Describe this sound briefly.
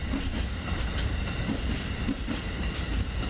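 An Amtrak passenger train's cars rolling past.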